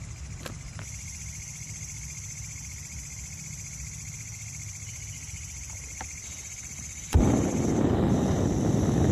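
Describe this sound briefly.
Portable canister gas stove.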